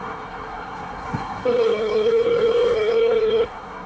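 Ringback tone from a smartphone on speakerphone, as an outgoing call rings at the other end: one steady two-second ring starting about a middle of the way through, over the quiet hum of a car cabin.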